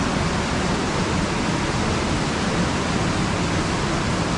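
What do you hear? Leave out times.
Fast white-water mountain river rushing steadily over rocks, an even unbroken wash of water noise.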